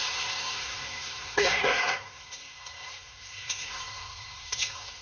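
Food poured into hot oil tempered with panch phoron, bay leaf and turmeric in a kadai, sizzling loudly at first, then fading to a steady fry with the odd clink of the spatula. A short, loud horn-like blast sounds about one and a half seconds in.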